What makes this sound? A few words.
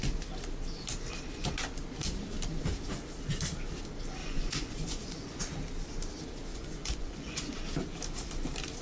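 trading cards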